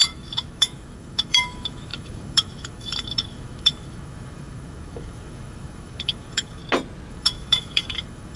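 Cutlery and glassware clinking at a dinner table: scattered light clinks in two clusters with a short lull in the middle, and a duller knock about six and a half seconds in.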